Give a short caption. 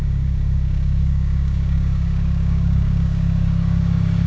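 Turbocharged Acura RSX Type-S's 2.0-litre four-cylinder engine idling steadily.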